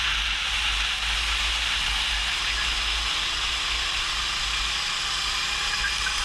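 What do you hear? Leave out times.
Rental go-kart's engine running on a lap, its pitch dipping and rising with the throttle through the corners, under heavy wind rumble on the onboard camera's microphone.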